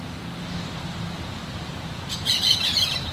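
Birds chirping over a steady background hiss, with a short burst of high chirps about two and a half seconds in.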